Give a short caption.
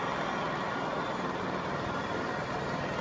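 Large stadium crowd making a loud, steady din.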